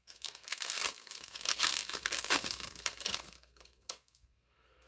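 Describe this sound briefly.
A foil trading-card booster pack being crinkled and torn open by hand: crackling rustle in stretches.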